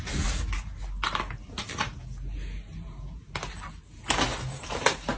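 Clear plastic cone collars on two wrestling cats knocking against each other and scraping on a wooden floor: an irregular run of light clattering clicks and knocks.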